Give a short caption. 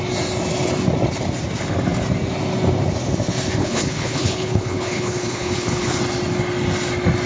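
Gutter vacuum running with a steady whine, its ribbed hose nozzle sucking up sand, grit and moss from the paving edges, with debris crackling as it is drawn through the hose.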